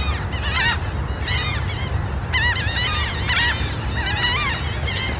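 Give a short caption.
Gulls calling again and again in short, arching yelps.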